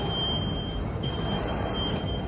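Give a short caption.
A plastic apron sheet-making machine running.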